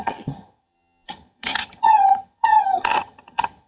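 Two short dog-like whimpers, each falling in pitch, with breathy huffs before and after them and a couple of small knocks at the start.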